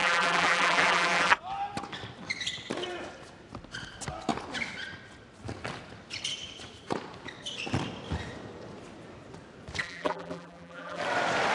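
Arena crowd applause cuts off suddenly, followed by a tennis rally on an indoor hard court: sharp ball bounces and racket strikes with short shoe squeaks in a hushed hall. Crowd applause builds again near the end as the point finishes.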